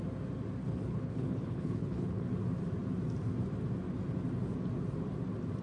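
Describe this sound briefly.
Steady low rumble of a car cruising on an expressway: tyre and engine noise at highway speed.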